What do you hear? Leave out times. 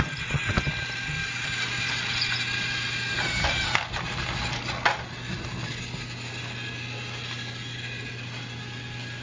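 Battery-powered motorised toy train running on plastic track: a small electric motor whines and the wheels and gears click steadily.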